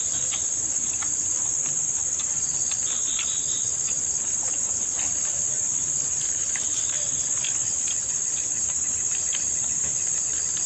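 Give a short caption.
Steady insect chorus: a shrill high drone in two unbroken pitches, with faint scattered clicks and ticks.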